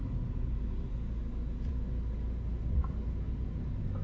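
A car's running engine heard from inside the cabin: a steady low rumble.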